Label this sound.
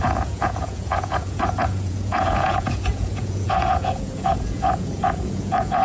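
voice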